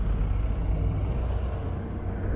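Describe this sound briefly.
Town street traffic: motor vehicles passing, with a steady low rumble that swells as the nearer ones go by.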